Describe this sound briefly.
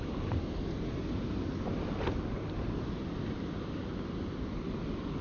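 Ocean swell and surf washing against rocks and a small boat's hull, with wind buffeting the microphone, a steady low rush. A few light clicks stand out now and then.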